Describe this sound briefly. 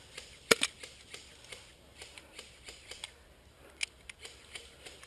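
Gas airsoft pistol being reloaded by hand.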